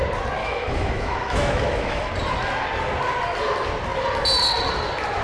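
A basketball dribbled on a hardwood court, its thuds echoing around a large gym over crowd chatter. A brief high-pitched tone sounds about four and a half seconds in.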